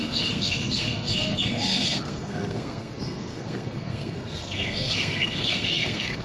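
A small bird singing outdoors: two runs of quick, high repeated notes, the first just after the start and the second about four and a half seconds in.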